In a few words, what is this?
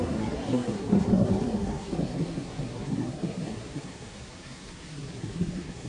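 thunder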